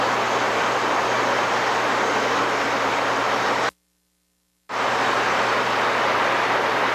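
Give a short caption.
O scale model passenger train running along the layout track: a steady, even noise of wheels and motor with a steady low hum.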